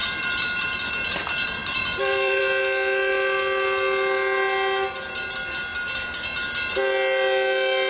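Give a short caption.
Horn of an approaching Metrolink diesel locomotive sounding the grade-crossing signal: two long blasts, a short one.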